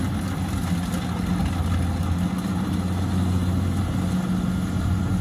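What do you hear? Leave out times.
Rice combine harvester's engine running steadily at working speed, a continuous low drone with a constant mechanical rush over it.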